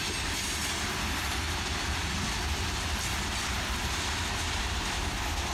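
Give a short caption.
Freight cars of a mixed manifest train rolling past at a steady pace: a continuous low rumble of steel wheels on rail.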